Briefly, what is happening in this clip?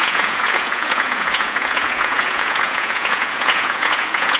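Audience applauding.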